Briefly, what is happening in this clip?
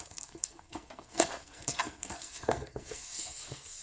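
Thin cardboard box opened by hand: flaps pulled back and card tabs tearing and scraping, with irregular clicks and papery rustles.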